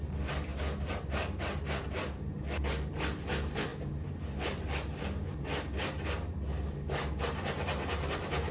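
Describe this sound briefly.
Wet, soapy clothes being scrubbed hard by hand in a sink.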